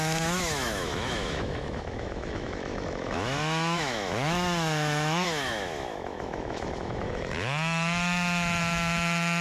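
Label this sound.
chainsaw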